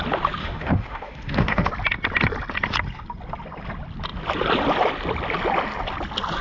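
Choppy water slapping and splashing against a kayak's hull as it moves across the pond: a run of sharp, irregular splashes in the first half, then a steadier wash of water.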